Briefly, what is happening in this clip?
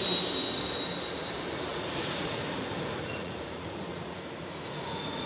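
São Paulo Metro Line 1 train pulling into the station and braking, with a steady rumble and high-pitched squealing.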